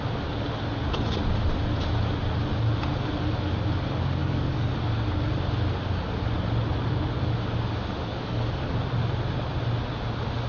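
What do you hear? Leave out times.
Steady wind rushing over the outdoor nest-cam microphone.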